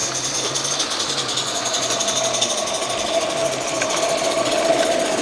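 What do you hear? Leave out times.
Small live steam model locomotive running on a garden railway, a steady mechanical sound.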